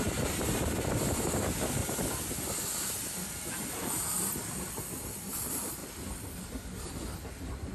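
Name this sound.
steam locomotive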